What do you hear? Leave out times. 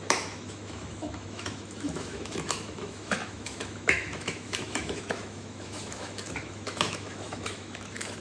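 Cardboard camera packaging being handled and opened: an inner box lifted and slid out of its sleeve, with irregular sharp clicks, taps and rustles.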